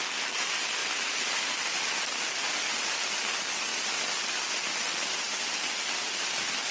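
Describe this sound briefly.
Heavy rain pouring down onto a wet paved street and an umbrella overhead, a loud steady hiss. A few brief low knocks come through it.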